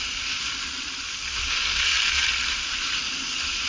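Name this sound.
snow scraping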